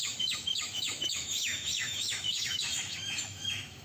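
A bird calling: a rapid run of short, falling chirps, about five a second, easing off near the end.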